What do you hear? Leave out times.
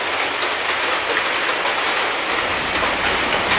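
A pot of noodles and vegetables simmering over soda-can alcohol stoves, giving a steady, even hiss.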